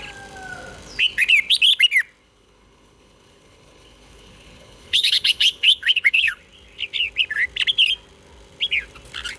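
Red-whiskered bulbul singing in the doubled-phrase 'beun' style: short bursts of quick, sweeping whistled notes. The first burst comes about a second in, and a longer run of repeated phrases follows from about four and a half seconds in. A faint, softer gliding note is heard at the very start.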